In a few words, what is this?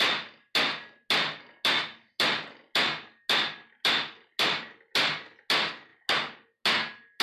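hammer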